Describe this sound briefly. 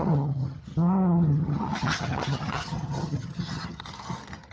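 A Boston terrier and a keeshond growling in play as they pull against each other in tug-of-war over a plush toy, the growls coming in short runs.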